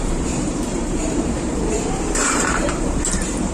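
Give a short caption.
Hands rinsing cubed bottle gourd in a steel bowl of water: soft squelching and sloshing, with a few light clicks of pieces against the steel.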